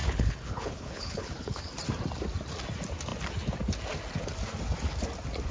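Zwartbles lambs jostling and feeding at a metal trough: an irregular patter of clicks and knocks from hooves and muzzles around the trough.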